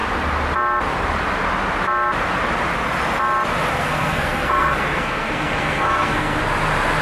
beijing, walksignal
pedrestrian, walk, signal, sound
Beijing, China, 13 April 2010